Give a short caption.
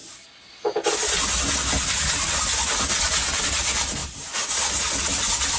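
A wide flat brush scrubbing paint onto a stretched canvas in a series of separate strokes.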